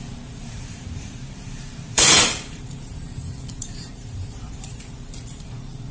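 Upgraded VSR-10 spring-powered bolt-action airsoft sniper rifle firing a single shot through a chronograph, one sharp report about two seconds in, the 0.20 g BB clocking about 698 fps. A light click follows near the end.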